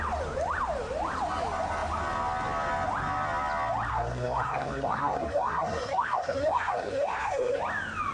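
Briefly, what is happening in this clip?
Emergency-vehicle siren sounding on the street.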